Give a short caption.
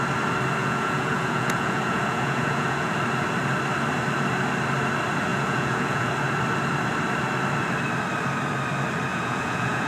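John Deere 6430 tractor's four-cylinder diesel running steadily under heavy load, driving a PTO dynamometer through its power take-off, with the dyno's cooling fans blowing and a steady whine above the engine.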